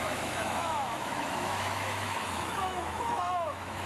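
Street noise with a vehicle engine running as a steady low hum, and people's voices calling out in the background.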